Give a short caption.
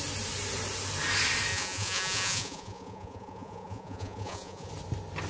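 Steady background hiss over a low hum.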